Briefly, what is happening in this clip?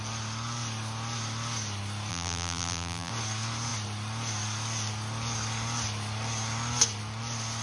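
Brush cutter engine running steadily at working speed while cutting grass and weeds, its pitch wavering slightly.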